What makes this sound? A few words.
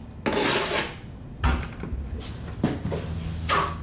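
trowel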